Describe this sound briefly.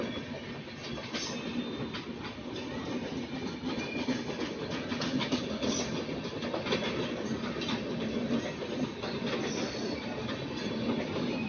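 Indian Railways LHB passenger coaches rolling past close by, their wheels clattering over the rail joints, with thin high wheel squeals now and then.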